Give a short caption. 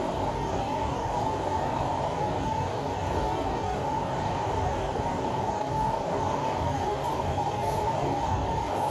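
Siemens C651 metro train heard from inside the carriage while running.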